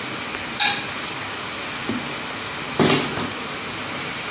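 A few sharp metal clinks and knocks from a steel kadai being handled on a gas-stove burner: a bright clink about a second in and a heavier knock a couple of seconds later. A steady faint hiss runs underneath.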